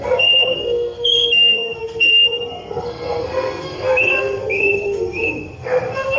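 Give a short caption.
Chopi blackbird (pássaro-preto) singing: about a dozen loud, short whistled notes, each sliding down in pitch. Beneath them runs a lower wavering tone.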